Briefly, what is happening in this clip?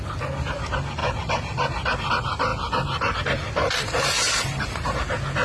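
A dog tearing the fibrous husk off a coconut with its teeth, breathing hard and panting as it works.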